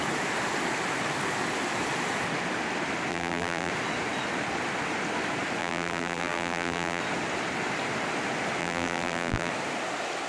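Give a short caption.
Shallow rocky creek rushing steadily over stones and small riffles.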